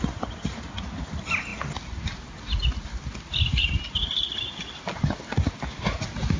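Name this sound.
horse hooves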